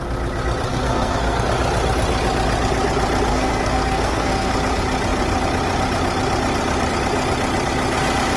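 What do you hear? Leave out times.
Chevrolet Nubira's 2.0-litre Z20S diesel engine idling.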